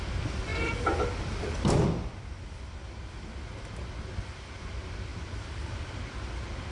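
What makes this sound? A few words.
tailgate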